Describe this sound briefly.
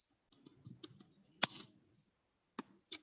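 Scissors cutting a small piece of paper in short, separate snips.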